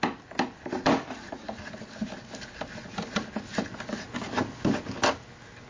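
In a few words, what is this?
screwdriver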